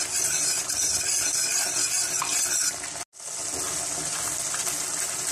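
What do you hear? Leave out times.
Egg halwa mixture frying in ghee in a metal karahi, sizzling as it is stirred.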